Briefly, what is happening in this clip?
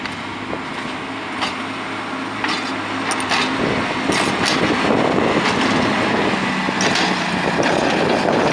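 JCB 416S wheel loader's diesel engine running and working under changing load as it pushes grass silage with a grass rake, its pitch rising and falling, with scattered sharp clicks and knocks.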